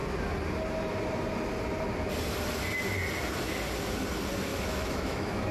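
New York City subway train standing at an elevated platform, with a steady hum and rumble from its running equipment. A hiss comes in a little under two and a half seconds in, with a brief higher whine just after.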